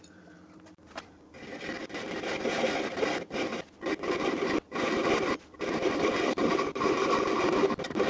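Hand fret saw's fine blade cutting a thin aluminum strip, a steady rasping of back-and-forth strokes that starts about one and a half seconds in and breaks off briefly every second or so.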